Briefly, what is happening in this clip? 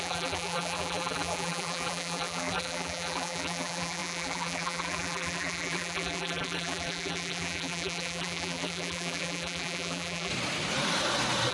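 Water rushing steadily over rocks in a shallow stream, with a small cascade pouring over a rock ledge and splashing into the pool below.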